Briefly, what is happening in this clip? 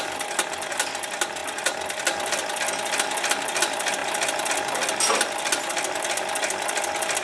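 Hightex 9204ZZ heavy-duty straight-stitch and zigzag sewing machine stitching rope onto netting: a rapid, even needle-and-feed clatter over a steady motor hum.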